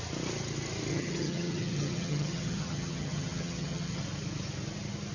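A low, steady engine hum, like a motor vehicle running nearby, over a background hiss; it swells slightly in the middle and eases toward the end.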